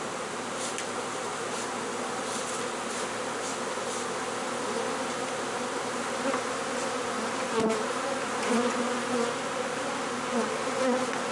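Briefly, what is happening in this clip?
A honeybee swarm in flight, a dense, steady many-pitched hum.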